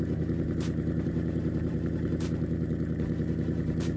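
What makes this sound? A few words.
car exhaust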